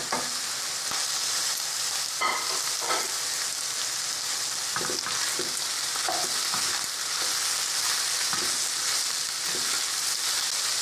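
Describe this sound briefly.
Chicken and sliced vegetables, bell peppers among them, sizzling steadily in a non-stick wok as they are stir-fried with a plastic slotted spoon.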